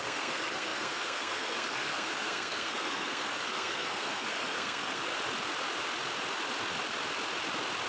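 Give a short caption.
Rushing water of a steep mountain stream cascading over rocks.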